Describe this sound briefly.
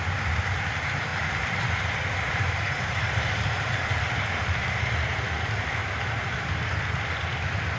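Model freight cars rolling past on the layout track: a steady, fluttering rumble of small metal wheels on the rails and rail joints.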